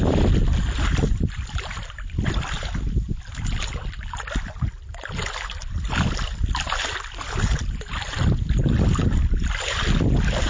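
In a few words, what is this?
wind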